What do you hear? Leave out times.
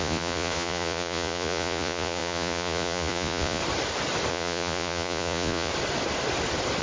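Tiu Kelep waterfall pouring onto the rocks: a steady, unbroken rush of falling water.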